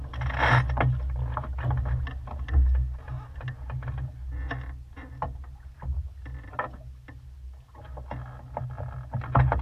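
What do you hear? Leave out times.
Wind buffeting the microphone aboard a sailboat under way.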